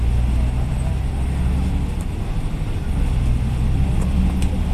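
Inside a moving bus: steady low engine drone and road rumble.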